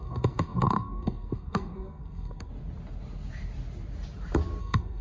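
Scattered light taps and clicks of plastic action-figure parts and a toy spear being handled and set down on a desk. The taps come thickly for the first two seconds, then only now and then.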